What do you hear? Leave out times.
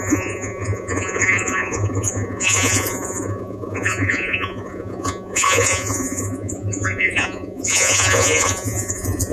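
Water poured by the cupful into a clay pot of millets and vegetables.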